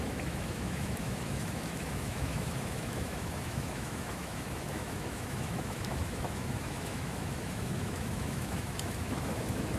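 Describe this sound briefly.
Heavy rain pouring steadily.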